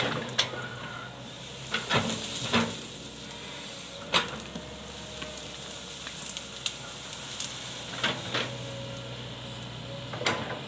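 Hitachi crawler excavator's diesel engine running steadily while it works, with a scattering of sharp cracks and knocks, the loudest about two to three seconds in.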